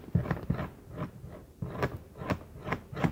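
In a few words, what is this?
marker on hair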